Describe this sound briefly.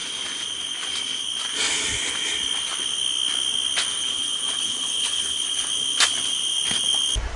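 Rainforest insect chorus: a steady high-pitched drone of several held tones.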